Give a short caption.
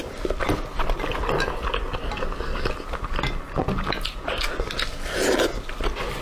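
Close-miked eating sounds: wet chewing and biting of braised sheep's head meat, with many small clicks and a few louder bursts spread through.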